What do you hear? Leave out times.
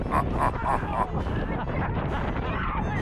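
Riders on a towed banana boat yelling and laughing in a quick run of short shouts, over a steady rush of wind and water on the microphone.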